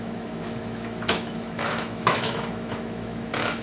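Hands working on the plastic back cover of an LED TV, giving a handful of short, sharp clicks and knocks, over a steady background hum.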